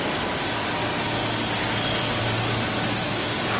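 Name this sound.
factory machinery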